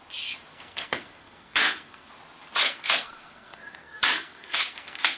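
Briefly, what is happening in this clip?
A string of short, sharp, gunshot-like bursts, about nine of them at uneven spacing, some in quick pairs, with a faint rising whistle between them, as a pump-action shotgun is swung around in mock gunplay.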